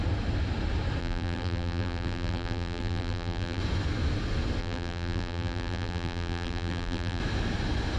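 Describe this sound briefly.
Steady, loud cabin drone of a C-130J Super Hercules in flight, its four turboprop engines and propellers heard from inside the cargo hold.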